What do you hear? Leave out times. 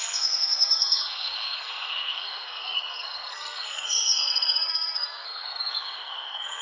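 Birdsong ambience: many birds chirping and whistling over a steady background hiss.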